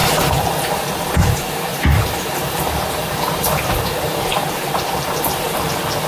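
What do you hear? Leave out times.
Metal ladle scooping sauce from a cooking pot and pouring it over a bowl of food, with liquid pouring and dripping.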